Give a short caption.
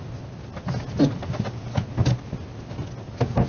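Irregular small clicks, taps and rustles of hard plastic handled by a gloved hand: the low beam bulb and its round plastic dust cover being worked into the back of a 5th-gen Toyota 4Runner's headlight housing. A faint steady low hum runs underneath.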